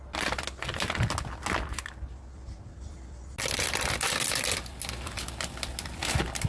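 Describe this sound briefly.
A packet being handled with crinkly clicks.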